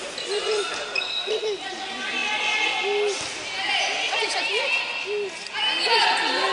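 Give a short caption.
A handball bouncing on an indoor sports-hall floor, with spectators' voices echoing in the hall.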